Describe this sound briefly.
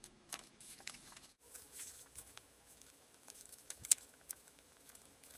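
A paper strip being folded and creased by hand into equilateral triangles: crinkling and rustling paper with many scattered sharp clicks and taps.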